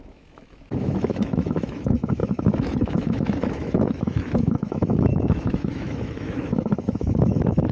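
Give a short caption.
Wind rushing over an action camera's microphone as a mountain bike rolls down a dirt trail.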